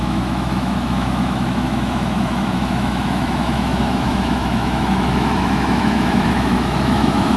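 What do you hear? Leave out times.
JCB 3DX Super backhoe loader's diesel engine working as the front bucket pushes and levels soil, its note swelling and easing with the load.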